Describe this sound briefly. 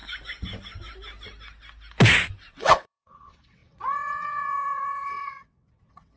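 Two cats play-fighting.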